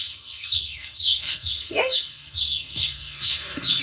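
Small birds chirping over and over: short high chirps, two or three a second, with one lower rising-and-falling call about two seconds in. Soft low thumps underneath.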